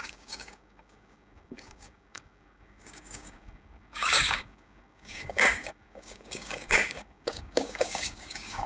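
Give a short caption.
Plastic containers of mothballs being handled.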